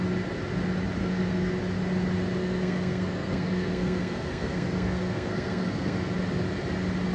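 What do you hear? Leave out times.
Steady electric hum of a Southern electric train standing at the platform, pulsing unevenly, over the station's background noise.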